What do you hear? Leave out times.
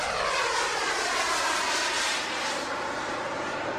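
Four Wren Super Sport micro gas turbines of a giant radio-controlled Vickers VC10 model jet airliner in a low flypast.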